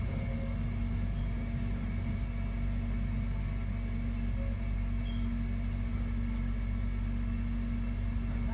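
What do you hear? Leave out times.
Airport rail link electric train heard from inside the carriage while running at steady speed: a constant low rumble from wheels on track, with several steady humming tones layered over it.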